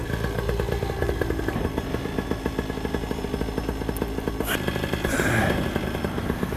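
Paramotor engine idling with a steady rapid putter. A brief rustle comes a little past four seconds in.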